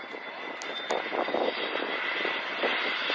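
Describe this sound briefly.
Jet noise from the Beriev Be-200 amphibious aircraft's two D-436TP turbofan engines as it flies over.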